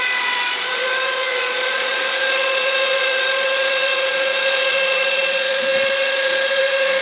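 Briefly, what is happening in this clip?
Hand-held electric die grinder with a ball burr running at a steady high whine while it carves wood.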